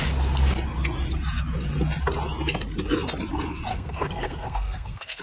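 People chewing fried cheese balls, with scattered small clicks of wooden chopsticks against steel plates.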